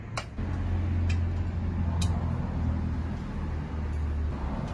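A few sharp metallic clicks and clinks of hand tools on a scooter's Akrapovič slip-on muffler as it is taken apart. Under them runs a steady low hum that starts just under a second in.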